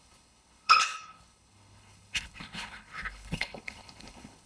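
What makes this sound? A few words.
boiling water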